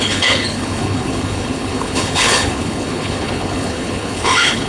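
Bamboo skewers and marinated squid being handled on an enamel tray: three short clicks and scrapes about two seconds apart, over a steady low hum.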